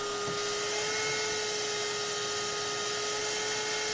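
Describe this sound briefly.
A small electric motor running steadily with a high whine.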